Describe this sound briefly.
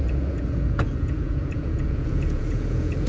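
A car driving, heard from inside the cabin: a steady low rumble of engine and road noise, with two faint clicks.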